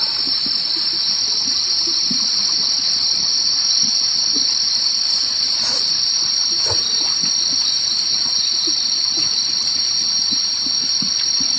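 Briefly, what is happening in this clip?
A steady, high-pitched chorus of insects trilling without a break, with a few faint clicks scattered through it.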